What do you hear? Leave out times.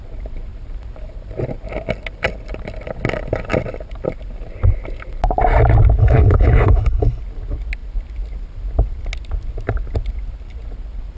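Muffled underwater sound picked up by a submerged camera: a low water rush with scattered sharp knocks and clicks.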